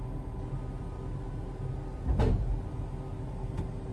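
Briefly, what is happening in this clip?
Diesel engine of a Caterpillar 657 wheel tractor-scraper running steadily under load, heard from inside the cab.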